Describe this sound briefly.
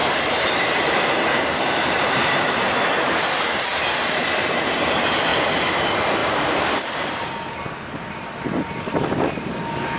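Freight train of autorack cars rolling past close by.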